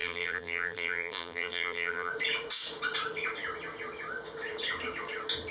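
Budgerigars warbling: a rapid, unbroken chatter of short chirps, with one louder, sharper chirp about three seconds in. It is the soft warble budgies make when courting a mate.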